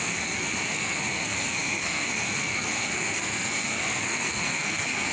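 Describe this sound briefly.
Fast, turbulent canal water rushing past a stepped embankment, a steady, unbroken rushing noise.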